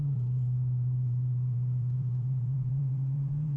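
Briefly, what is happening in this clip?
Car engine and road drone heard inside a moving car's cabin at a steady cruise.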